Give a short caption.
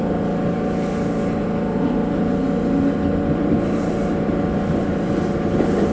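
Tokyu Oimachi Line electric commuter train running, heard from inside the front car: a steady rumble and hum of the train moving along the rails.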